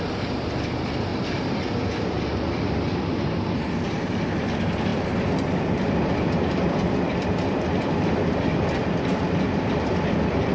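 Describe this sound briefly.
Tornado Cave Service separator running under load: a dense, steady rattle and rush as road sweepings and forest litter are fed through it and the separated grit and soil pour out, with a steady machine hum beneath.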